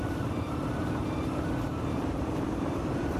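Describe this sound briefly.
Motorcycle riding along a road: engine running steadily under heavy wind noise on a handlebar-mounted microphone.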